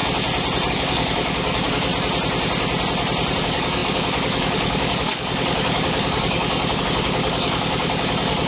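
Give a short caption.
Band sawmill running and sawing a log of Mindi wood into a board: a loud, steady machine noise with a fast, even pulsing.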